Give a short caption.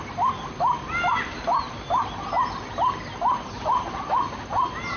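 White-breasted waterhen lure call.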